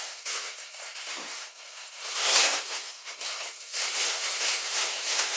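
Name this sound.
plastic packaging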